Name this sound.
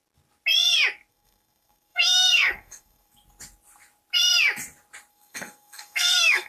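kitten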